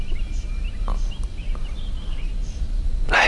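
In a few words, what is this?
cough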